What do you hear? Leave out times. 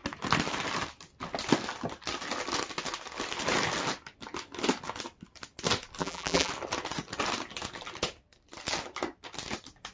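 Packaging wrap crinkling and rustling as it is handled and pulled off a freshly unboxed keyboard, in uneven bursts with short pauses.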